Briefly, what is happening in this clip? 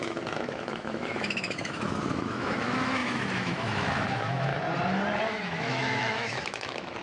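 Autocross race cars' engines revving hard and dropping back again and again as they drive the dirt track, more than one car at a time.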